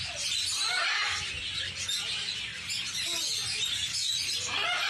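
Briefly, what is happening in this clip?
Many small caged birds chirping and chattering at once in a dense, continuous chorus.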